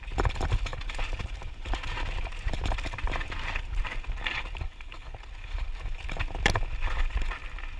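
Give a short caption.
Radon Slide 150 mountain bike riding fast down a loose gravel and dirt trail: continuous tyre noise over stones, with frequent irregular knocks and rattles as the bike hits bumps, over a steady low rumble.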